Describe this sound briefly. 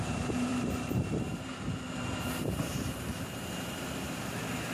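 Rollback tow truck's engine running while its hydraulics tilt the flatbed, with a steady whine that comes in and out as the control levers are worked.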